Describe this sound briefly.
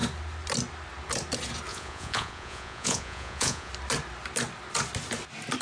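Slime being squeezed and stretched by hand.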